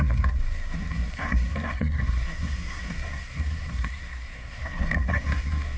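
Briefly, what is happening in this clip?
Whitewater rapid rushing around a rowed raft, with a heavy low rumble on the microphone and frequent sharp clicks and splashes throughout.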